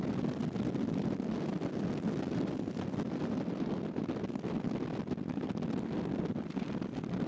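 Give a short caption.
Wind rushing over the microphone mixed with the steady running of a Buell Ulysses XT's air-cooled V-twin engine while the motorcycle cruises along the road.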